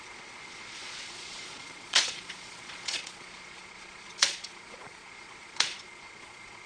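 Typewriter keys struck one at a time, a sharp clack roughly every second and a bit, slow and uneven. Paper rustles faintly just before the first stroke.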